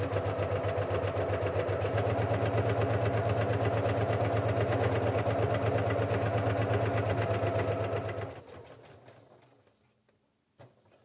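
Janome electric sewing machine with a walking foot, running at a fast, even stitching rhythm, then stopping about eight and a half seconds in.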